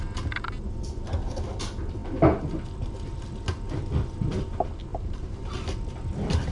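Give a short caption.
Kittens mewing a few times, one call high and wavering, among scattered knocks and scuffles as they play.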